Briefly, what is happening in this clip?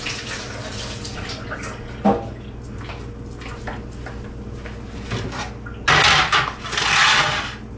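Kitchen sink tap running as hands are washed under it.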